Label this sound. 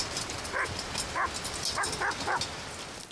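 dog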